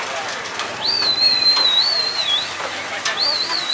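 Two long, high, wavering whistles, the first lasting nearly two seconds and the second shorter, over faint background noise.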